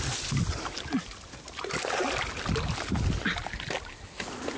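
Water splashing and trickling in small, irregular bursts as people work it by hand.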